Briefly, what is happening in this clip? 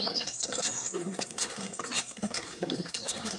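Miniature hand pump being worked by hand: its metal-rod handle and wire linkage click and rattle with each stroke, in a fast, irregular run of clicks.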